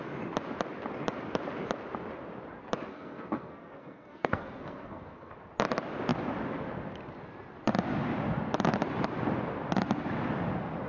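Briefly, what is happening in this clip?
Fireworks display: a continuous rushing hiss under many sharp bangs and pops.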